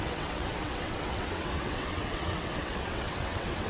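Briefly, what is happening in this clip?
Jiktang Falls, a wide curtain waterfall partly iced over, pouring into its plunge pool: a steady, dense rush of falling water that does not change.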